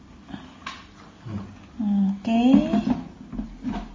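Short wordless vocal sounds from a person, pitch gliding, about two to three seconds in, with a couple of light knocks about a second in and near the end.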